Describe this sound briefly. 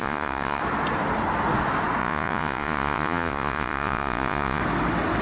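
Fire engine (water tender) running as it pulls out.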